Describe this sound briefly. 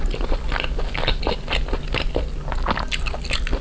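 A person eating sauce-coated chicken wings: biting, chewing and pulling meat off the bones, with many sharp, irregular mouth clicks and crunches.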